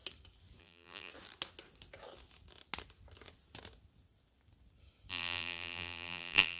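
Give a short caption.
Grease from browned ground meat poured from the pan onto a campfire, hissing and crackling in two bursts.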